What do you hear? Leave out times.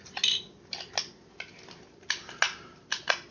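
Hard plastic Lego Duplo pieces clicking and knocking together as they are handled and stacked: a dozen or so sharp, irregular clicks.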